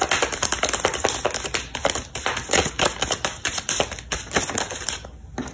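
Tarot deck being shuffled by hand: a rapid run of papery card flicks and taps that thins out about four and a half seconds in.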